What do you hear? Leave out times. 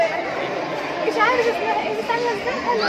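Overlapping chatter of several people's voices, with no other distinct sound.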